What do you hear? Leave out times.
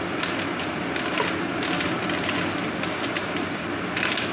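Plastic 3x3 puzzle cube being turned by hand, its layers clicking and clacking in irregular short runs of quick clicks.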